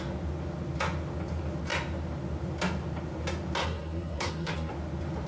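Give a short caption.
AEG AbsoluteCare heat pump tumble dryer running in its drying phase: a steady low hum from the running machine.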